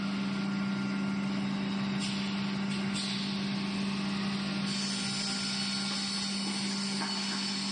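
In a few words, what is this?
woodworking machine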